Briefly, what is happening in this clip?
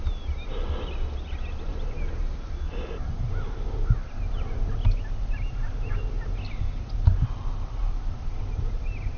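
Wild turkeys calling in the field over a low steady wind rumble, with many songbirds chirping and whistling throughout.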